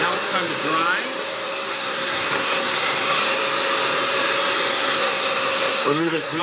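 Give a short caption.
Hoover FloorMate Edge hard-floor wet cleaner running continuously: its suction motor gives a steady rushing noise with a constant whine as it scrubs and sucks dirty water off a tile floor.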